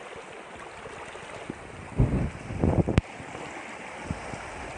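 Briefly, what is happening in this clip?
Steady rushing of a small river pouring over rocks.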